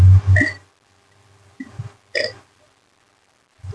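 Loud, deep gulping and throat sounds from a man drinking from a plastic cup close to the microphone, ending within the first second. A few faint mouth and lip clicks follow.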